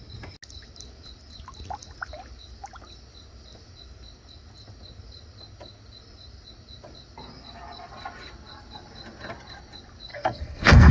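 Night insects, crickets, trilling steadily with about three pulses a second, with faint ticks and water sounds. Near the end a sudden loud thump as the frog gig is jabbed at a frog on the bank.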